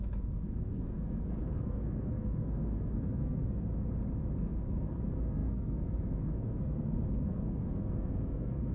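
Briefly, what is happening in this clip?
Airbus A320 cabin noise heard from a window seat behind the wing: a steady rumble of engines and airflow on final approach.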